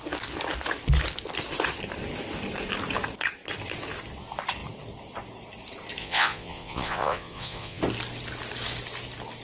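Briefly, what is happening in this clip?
Biting into and chewing a spicy chicken wrap in a flour tortilla with lettuce: irregular soft crunches and wet mouth clicks, with a couple of louder low thumps.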